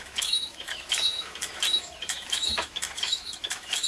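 Small metal jingles shaken in a steady rhythm, about three sharp jingles a second, as the Chadar Badani puppet box is worked. There is one duller knock about two and a half seconds in.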